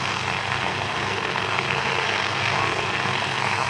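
An aerobatic biplane's piston engine running steadily overhead, with a broad hiss over it.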